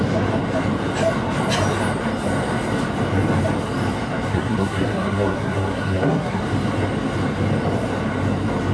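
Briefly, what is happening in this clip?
Cabin running noise of a limited express electric train at speed: a steady rumble of wheels on rail with a low hum and scattered clicks from the track.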